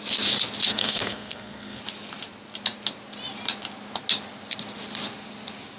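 Handling noise on a touchscreen device, picked up by its own microphone: a quick cluster of scratchy clicks and taps about half a second to a second in, then scattered single taps.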